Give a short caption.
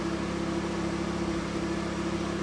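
Steady hum of a diode laser hair removal machine's cooling system running, a constant noise with a few low held tones.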